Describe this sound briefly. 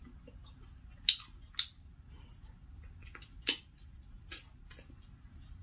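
Close-up eating mouth sounds from someone eating millet dhedo and chicken soup by hand: irregular wet chewing clicks and lip smacks.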